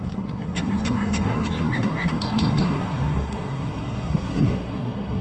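A bird calling: a quick run of sharp, high notes for about two and a half seconds, ending in a few looping notes, over a steady low hum. A brief knock comes about four and a half seconds in.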